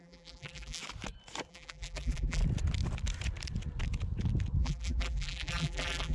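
Gloved hand pressing, patting and rubbing asphalt shingles down onto fresh roof sealant: scattered taps and clicks, with rasping scuffs of the glove on the gritty shingle surface, longest near the end, over a low rumble.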